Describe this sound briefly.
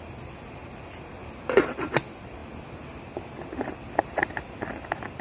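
Insects shrilling in a steady high drone.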